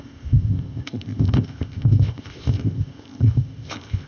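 A hooked crappie splashing at the water's surface while a landing net is worked in beside the boat, with repeated dull knocks and splashes a few times a second.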